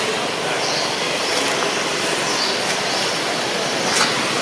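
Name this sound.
ambient noise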